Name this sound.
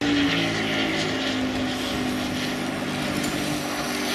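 engine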